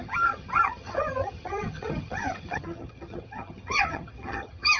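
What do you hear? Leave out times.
Litter of 13-day-old Presa Canario puppies whining and squealing: many short, high calls that rise and fall, overlapping one after another, the cries of hungry puppies wanting to nurse.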